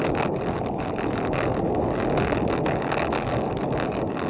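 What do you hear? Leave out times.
Wind rushing over an action camera's microphone on a moving road bicycle, with the bike's tyres running on the path.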